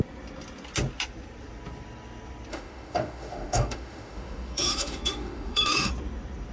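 Stainless steel kettle and pan handled on a gas hob: two sharp clicks about half a second in, then a series of short metallic clinks and clatters as the kettle is lifted and set down on the burner grate.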